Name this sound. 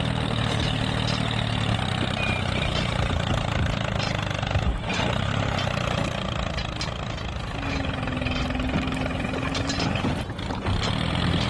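tractor engine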